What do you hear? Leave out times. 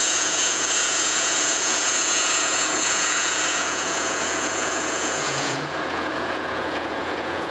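Metal lathe running with the cutting tool fed into the face of a cast iron pulley blank, making a steady machining hiss and whine.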